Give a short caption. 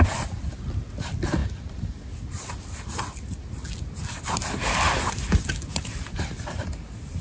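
Soft, quiet handling sounds of a basting brush being dipped into a plastic tub of marinade and spread over a whole raw chicken.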